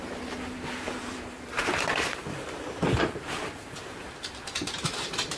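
A cat's brief meow about one and a half seconds in, a dull thump just after, then a run of light clicking steps: a dog's claws on a hardwood floor.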